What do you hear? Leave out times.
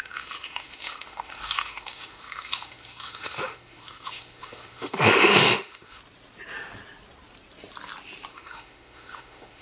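Close-miked crunching and chewing of a crunchy snack, eaten ASMR-style, as a run of small crackly bites.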